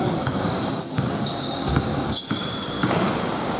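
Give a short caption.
Basketball game in a gym: the ball bouncing on the court and shoes squeaking on the floor in many short, high squeaks, over players' voices echoing in a large hall.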